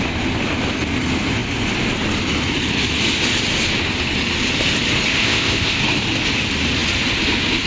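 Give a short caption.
A KTMB Class 29 diesel locomotive approaches with a rumble that grows steadily louder.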